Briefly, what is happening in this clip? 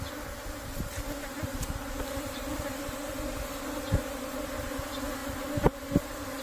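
A swarm of Asian honeybees buzzing as one steady, dense hum as they crowd into a mesh swarm-catching net.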